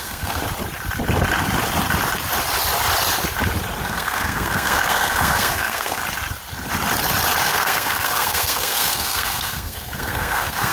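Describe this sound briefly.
Wind rushing over the microphone of a camera carried by a skier heading downhill, mixed with the hiss and scrape of skis carving across firm snow.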